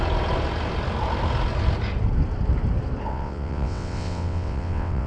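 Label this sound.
garden hose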